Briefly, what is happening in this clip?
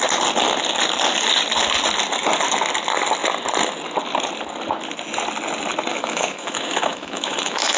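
Plastic packaging crinkling and rustling as a Blu-ray case is unwrapped by hand.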